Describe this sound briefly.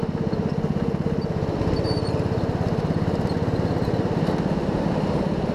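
Go-kart engine running at speed.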